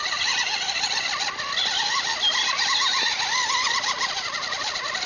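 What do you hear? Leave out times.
Electric motor and gears of a Traxxas mini Summit RC crawler whining as it climbs a dirt slope, rising and falling with the throttle.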